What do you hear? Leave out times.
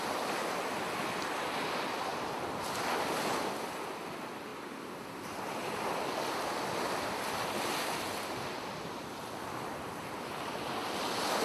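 Sea surf washing up a sandy beach, with wind.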